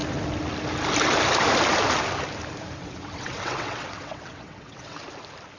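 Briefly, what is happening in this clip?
Water washing and lapping in slow swells.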